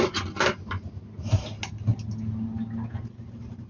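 Light clicks and scrapes of multimeter test leads being handled and a probe being put onto an engine's temperature sender terminal, several sharp clicks in the first second. A faint steady hum runs under the middle of it.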